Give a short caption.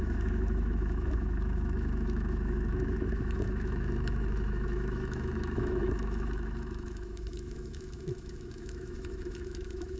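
Steady engine hum heard underwater.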